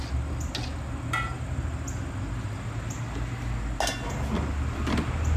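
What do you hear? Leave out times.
Metal spoon clinking and scraping against stainless steel mixing bowls while diced beets are stirred with vinaigrette.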